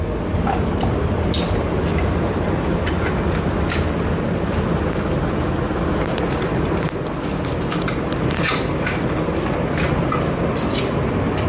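Light, scattered clicks and clatter of small plastic and metal toy kitchen dishes, pots and cups being picked up and set down, over a steady background hum.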